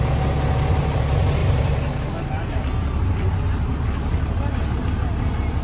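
A steady low rumble under general outdoor background noise.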